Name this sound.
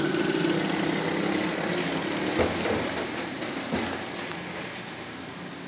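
motorcycle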